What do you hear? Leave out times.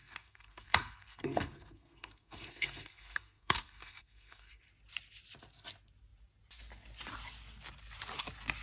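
Paper being handled on a small spiral-bound journal page: irregular rustling, rubbing and tearing of paper scraps and stickers, with frequent short sharp clicks.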